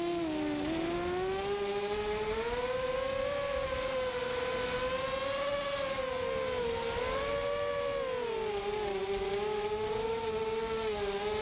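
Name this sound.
quadcopter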